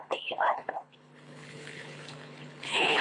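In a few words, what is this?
woman's voice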